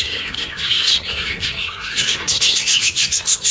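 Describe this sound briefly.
Aviary birds, cockatiels among them, chirping and chattering continuously.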